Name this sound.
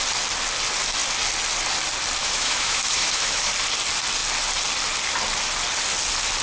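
frying pan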